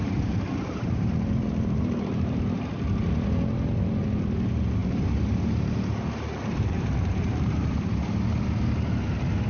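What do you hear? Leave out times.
Ural sidecar motorcycle's air-cooled flat-twin engine running steadily on a slow ride, amid the engines of a large group of other motorcycles.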